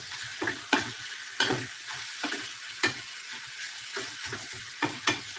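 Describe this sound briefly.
Diced meat sizzling in a pot on the stove.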